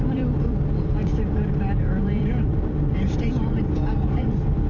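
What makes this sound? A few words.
car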